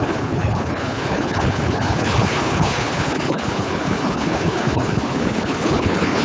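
Ocean surf washing steadily onto a sandy beach, with wind rumbling on the microphone.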